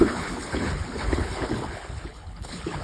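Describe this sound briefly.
Belgian draft-cross horse wading through shallow floodwater, its hooves splashing and churning the water with each stride.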